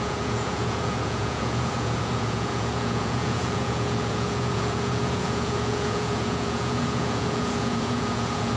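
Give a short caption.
Heavy diesel machinery aboard a floating crane running steadily: a loud, unchanging drone with a constant hum.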